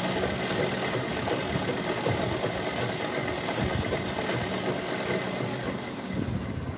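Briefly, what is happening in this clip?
Merritt sewing machine running steadily as it stitches gathered cloth onto a waistband, the needle mechanism clattering along without pause.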